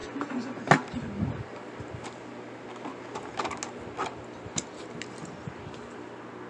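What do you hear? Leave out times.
Light clicks and taps of a diecast toy truck and a clear plastic packaging tray being handled.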